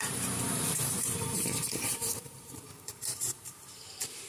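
Hands handle a speaker crossover circuit board against a plastic-and-metal speaker terminal cup. There is light rubbing and a few sharp clicks as the parts knock together, fading quieter toward the end.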